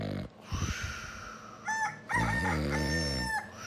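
A rooster crowing once, cock-a-doodle-doo, its long last note held for over a second before it cuts off: a wake-up call. A short low sound comes before it at the start.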